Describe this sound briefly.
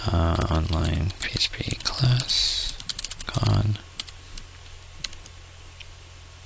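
Computer keyboard typing: irregular keystroke clicks throughout as a line of code is entered.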